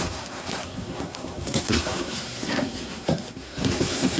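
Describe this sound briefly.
Cardboard shipping box being opened by hand: packing tape tearing off and stiff cardboard flaps being pulled back and handled, with irregular sharp knocks and crinkling.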